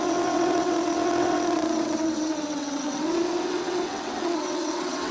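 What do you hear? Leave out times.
Shendrones Squirt v2 FPV quadcopter's motors and propellers whining in flight, heard from the drone itself, the pitch rising and falling with the throttle.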